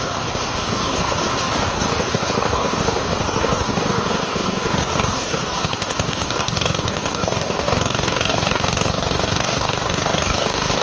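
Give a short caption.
Motorcycle engine running under way as it rides along the street.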